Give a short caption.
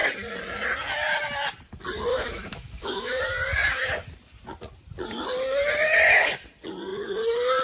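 Wild boar caught in a rope snare, squealing.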